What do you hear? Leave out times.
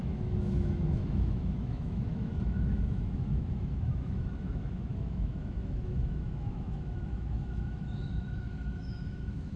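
Toronto Line 2 subway train heard from inside the car: a steady low rumble of the train running, with faint thin squeals from the wheels coming and going.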